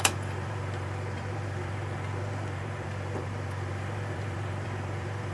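Steady hum and hiss of a workstation ventilation fan, with one sharp click about a quarter second in.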